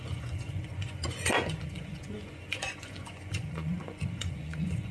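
Metal spoons clinking and scraping against ceramic plates and bowls during a meal, a few scattered clinks with the loudest about one and a half seconds in, over a low steady hum.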